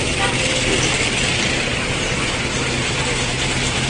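A jeepney's diesel engine idling close by, a steady low hum under the general noise of street traffic.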